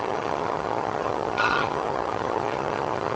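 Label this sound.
animal call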